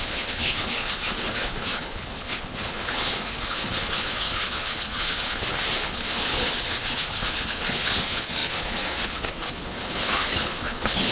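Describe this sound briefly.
Wool dauber rubbing leather dye onto a leather sling piece: a soft, scratchy rubbing of many short, uneven strokes, with the leather handled between them.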